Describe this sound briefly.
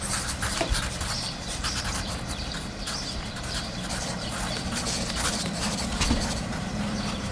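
Pencils scratching on paper as several people write quickly, with a low steady room hum underneath.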